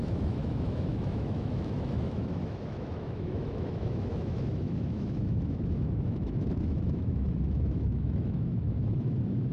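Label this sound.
wind noise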